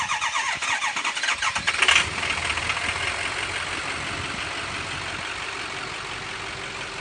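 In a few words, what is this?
diesel engine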